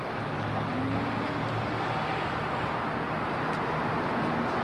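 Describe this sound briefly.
Motor vehicle traffic on the street close by.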